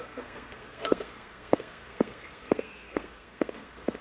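A person's footsteps on a wooden floor, a run of separate sharp steps about two a second, starting about a second in.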